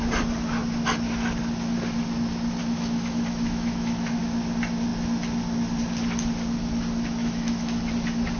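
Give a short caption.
A puppy panting and moving about, with small clicks, over a steady low hum.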